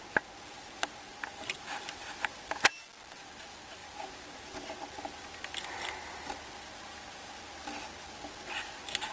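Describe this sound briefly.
Ground squirrel nibbling and chewing a piece of food held in its paws: quick small crunching clicks.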